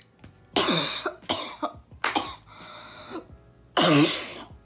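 A woman coughing and gagging after swallowing a gnat: a run of harsh coughs and throat-clearing hacks. The loudest is a voiced retching cough about four seconds in.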